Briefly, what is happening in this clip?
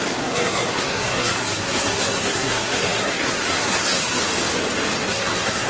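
Double-stack intermodal freight cars rolling past at speed: a steady loud rumble and clatter of steel wheels on rail.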